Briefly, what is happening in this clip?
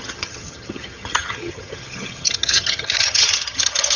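A cat crunching dry kibble from a bowl.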